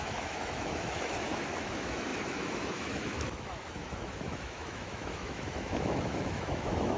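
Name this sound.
surf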